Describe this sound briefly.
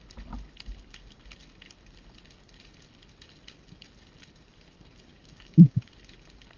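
Underwater sound of a rocky reef heard through a camera housing.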